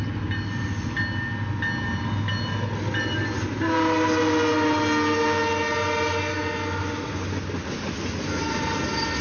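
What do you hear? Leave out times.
Freight train with EMD diesel locomotives passing close by: a steady low engine drone and repeated wheel clicks over the rail joints.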